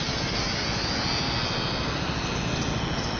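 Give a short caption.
Thin, faint high whine of a distant micro RC airplane's small electric motor and propeller, over steady outdoor ambience.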